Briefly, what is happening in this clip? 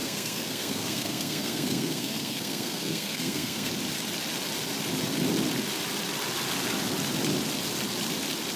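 Fountain jets splashing onto stone paving.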